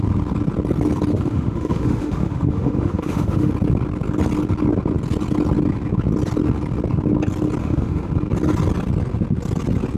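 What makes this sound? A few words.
outboard engine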